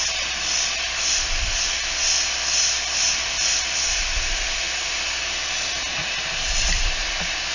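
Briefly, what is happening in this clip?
Steady hiss of moving air from bench repair equipment.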